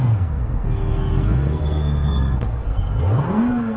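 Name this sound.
motorcycle engine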